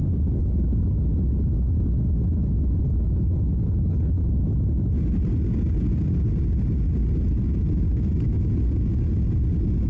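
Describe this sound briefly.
Airliner cabin noise: the steady low rumble of the jet engines and airflow in flight, heard from inside the cabin.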